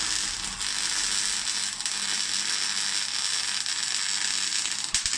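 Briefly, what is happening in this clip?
MIG welder arc crackling steadily as a bead is laid on a steel plate.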